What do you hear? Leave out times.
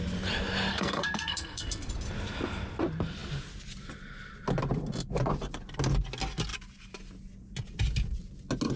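Scattered clicks and knocks from parts and tools being handled.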